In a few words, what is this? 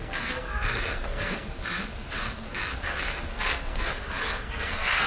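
spray paint can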